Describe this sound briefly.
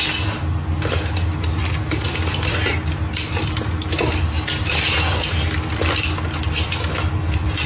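A spoon knocking and scraping against a cooking pot as a seafood boil of crab, shrimp, corn and sausage is stirred and tossed, in irregular clinks over a steady low hum.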